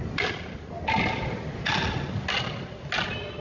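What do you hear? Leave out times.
Escrima training sticks clacking together in a partner drill.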